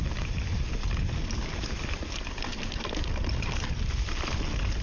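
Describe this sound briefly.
Mountain bike ridden fast over a dirt trail: wind rumbling on the camera microphone, with tyres crunching and the bike rattling over bumps.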